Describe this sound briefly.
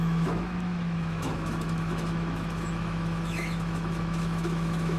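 Rear-loader garbage truck's diesel engine running steadily to drive the packer, its note dipping briefly a few times, with several sharp cracks and knocks of bulk items being crushed in the hopper.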